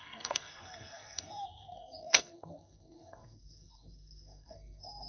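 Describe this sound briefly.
Outdoor ambience with a steady high-pitched drone, a few short arching calls and three sharp clicks.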